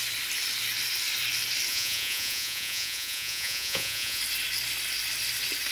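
New York strip steak sizzling steadily in butter in a nonstick frying pan, an even hiss with a faint tick about three and a half seconds in.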